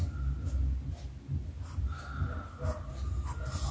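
Pencil scratching faintly on a book page in a few short strokes, drawing straight lines between printed dots.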